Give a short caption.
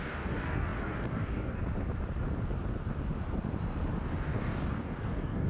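Wind buffeting the microphone: a steady low rumble.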